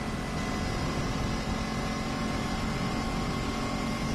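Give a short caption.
Kawasaki Ninja 250 parallel-twin engine running at a steady cruising speed, its pitch holding level, under a loud rush of wind over the microphone.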